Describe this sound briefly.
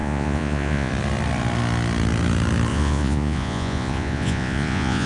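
Honda Grom's small single-cylinder engine held at high revs while its rear tyre spins through burnouts and donuts.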